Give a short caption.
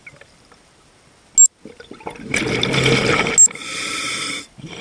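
Scuba diver breathing through a regulator underwater: about four breaths, each a burst of hissing intake and bubbling exhaust, with quiet pauses between.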